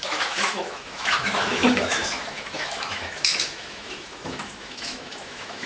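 Water sloshing and splashing in an indoor baptistery tank as people move in it, with a few sharper splashes, the loudest about three seconds in.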